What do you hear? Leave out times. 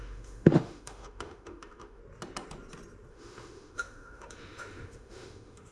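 Small metal light-fixture parts (mounting screws, washers and the metal canopy) clicking and clinking as they are handled and fitted to the ceiling bracket.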